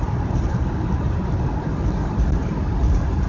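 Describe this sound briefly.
Steady low rumble of a car's engine and tyres at highway speed, heard from inside the cabin.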